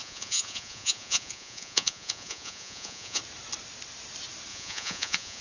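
Socket ratchet clicking in short irregular bursts as it backs out a bolt on an outboard's water pump housing, followed by a few light metallic clicks as the loosened bolt and socket are handled.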